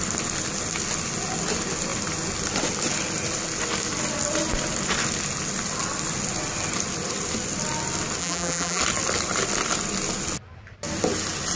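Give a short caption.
Chopped onions, tomatoes and green chilies sizzling steadily in hot oil in a non-stick kadai, with a wooden spatula scraping and stirring through them.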